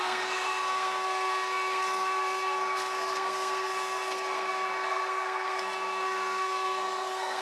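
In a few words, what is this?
vacuum cleaner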